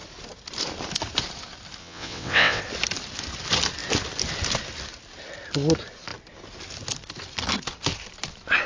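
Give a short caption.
Twigs and branches rustling, scraping and cracking, with dry leaf litter crunching, as a person pushes through a dense thicket of bare shrub branches at close range. The sound is an irregular run of sharp crackles.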